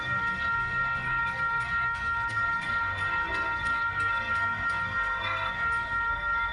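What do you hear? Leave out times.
Railroad grade-crossing bell ringing continuously in even, rapid strokes. Faint short horn notes come a few times from the approaching Long Island Rail Road train.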